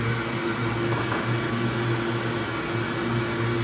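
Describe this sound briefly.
Steady mechanical hum with several constant tones over an even hiss, unchanging throughout.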